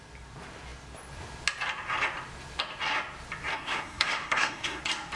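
Hand socket ratchet clicking in short raspy bursts as a nut is run down onto the top triple clamp of the motorcycle's steering head, starting about one and a half seconds in and repeating several times a second.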